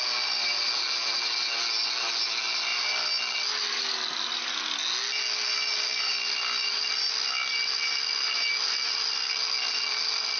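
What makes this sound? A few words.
angle grinder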